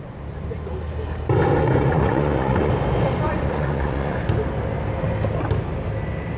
Firecrackers and fireworks, basketball, Traffic sound, lunar New Year
Zoom H2n MS+XY
Taoyuan City, Taiwan, 18 February 2018